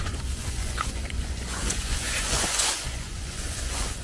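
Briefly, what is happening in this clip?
Footsteps and rustling in grass and dry leaf litter over a steady low rumble on the microphone.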